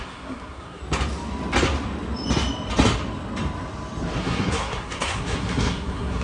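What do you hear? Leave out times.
Cab interior noise of a DAF XF 106 truck on the move: a low engine and road drone, with irregular surges of wind and road noise and short knocks and rattles throughout.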